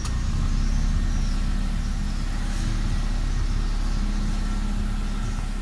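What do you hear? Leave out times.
Perodua Bezza 1.3's four-cylinder petrol engine idling steadily, heard at the exhaust tailpipe.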